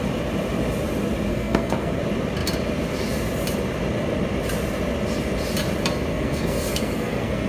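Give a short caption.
A metal spoon clinking and scraping against a steel wok as chicken curry is stirred.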